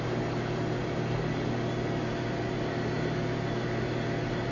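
Room tone: a steady low hiss with a faint electrical hum and a thin high whine, with no distinct event.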